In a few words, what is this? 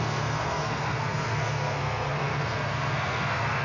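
tank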